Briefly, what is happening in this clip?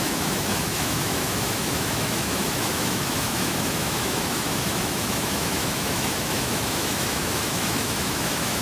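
Small waterfall: white water rushing steadily down a narrow rock chute, heard up close.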